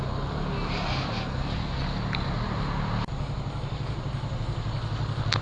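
Yamaha XJ6's inline-four engine running slowly at low revs, a steady low hum. It breaks off briefly about three seconds in, and a few sharp clicks come near the end.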